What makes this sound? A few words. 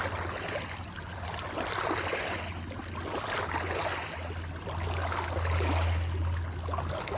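water lapping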